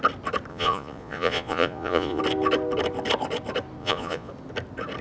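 Blade of a Swiss Army knife scraping old construction adhesive and rust off the steel of a carpenter's chisel, in a rapid run of short, gritty scraping strokes.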